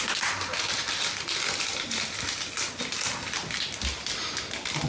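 Small plastic ramen seasoning sachet being opened and squeezed out over a bowl of noodles: a run of soft crinkles and crackles.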